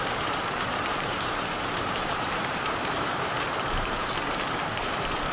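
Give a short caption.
Steady heavy rain falling on trees and grass.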